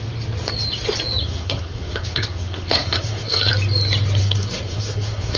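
Baby monkey giving short, high squeaks, one after another, each dropping in pitch at the end, while it is rubbed dry in a towel. A steady low hum runs underneath.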